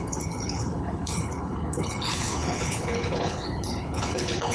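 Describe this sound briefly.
Cattle feeding at a concrete trough: scattered light clicks and a few louder clinks and knocks.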